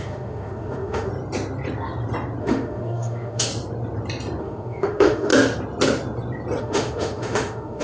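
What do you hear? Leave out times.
Handling and rummaging noise: scattered knocks and clicks of objects being moved near the microphone over a steady low hum.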